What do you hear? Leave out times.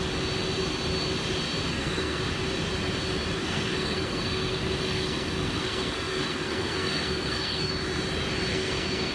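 Boeing 767's twin jet engines idling as the airliner taxis, a loud, steady whine with a thin high tone over a lower hum.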